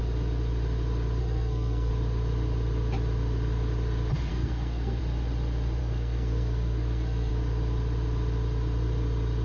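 Steady low background hum of room or equipment noise, with one short knock about halfway through, the loudest sound, and a faint tick a second before it.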